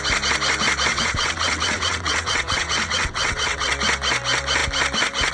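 Airsoft electric rifle firing one long full-auto burst: a rapid, even rattle of shots that stops shortly before the end.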